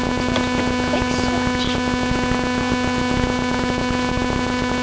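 Steady electrical hum with a dense crackle running under it: the noise floor of a built-in webcam microphone.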